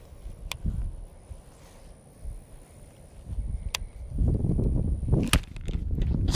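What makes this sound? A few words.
wind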